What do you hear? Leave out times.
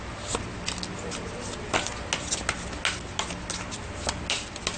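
Tarot cards being handled on a table.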